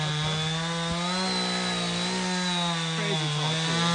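Chainsaw running steadily at high speed, cutting into the trunk of a tall tree to fell it. Its pitch holds nearly level, with a slight wobble near the end as the load changes.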